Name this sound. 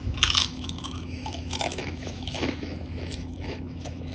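chewing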